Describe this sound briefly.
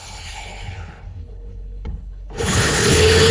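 Corded 220 V two-mode (drill and hammer) electric drill running with no load, its motor speed rising and falling under the variable-speed trigger.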